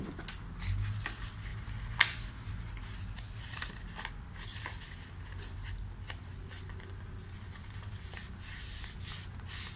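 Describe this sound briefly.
A square sheet of origami paper being folded and creased by hand: faint crisp rustles and sharp paper crackles at irregular intervals.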